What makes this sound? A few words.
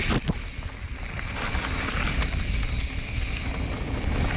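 mountain bike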